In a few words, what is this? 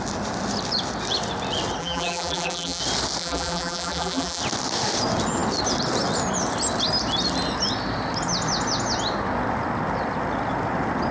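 songbird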